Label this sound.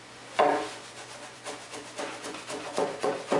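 slick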